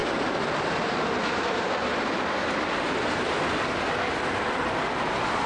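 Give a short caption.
Jet airliner engines on landing approach.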